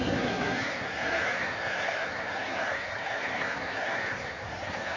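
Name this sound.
passenger train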